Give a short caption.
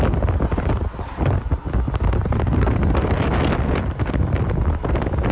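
Loud wind buffeting the microphone: a gusty, rumbling roar, heaviest in the bass.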